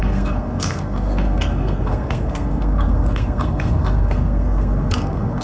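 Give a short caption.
A person chewing and biting into pork bistek tagalog and rice eaten by hand, with many short wet mouth clicks.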